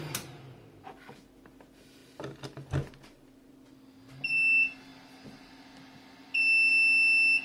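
JGAurora A5 3D printer's buzzer beeping as power is restored: a short beep about halfway through, then a one-second beep of the same pitch near the end. Under the beeps is a low steady hum of the printer running, and before them a few clicks and knocks as the plug is handled at the wall socket.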